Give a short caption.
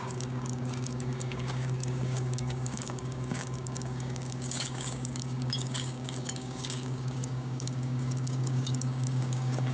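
Small wood-and-tinder fire burning in a folding steel Firebox stove, crackling with many small irregular snaps, over a steady low hum.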